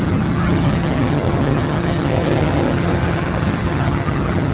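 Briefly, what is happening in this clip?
Steady street traffic noise, with a motor vehicle's engine running close by.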